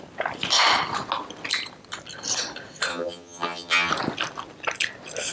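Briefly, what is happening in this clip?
Close-up mouth sounds of a person eating chicken curry with rice by hand: chewing, biting and lip smacks, with irregular sharp clicks and the wet squish of fingers working rice into the gravy.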